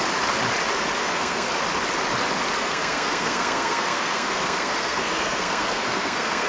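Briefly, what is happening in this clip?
Steady rush of a small river's current running over stones.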